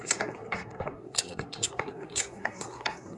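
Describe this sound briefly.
Close-miked chewing of a mouthful of rice and curry.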